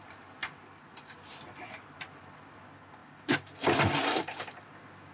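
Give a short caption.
Refrigerator being opened and searched.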